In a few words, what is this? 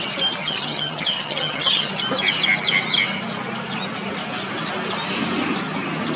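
bird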